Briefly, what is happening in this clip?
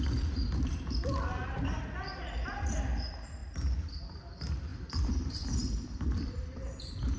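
Basketball bouncing on a hardwood court, with players running and calling out to each other, echoing in a large hall.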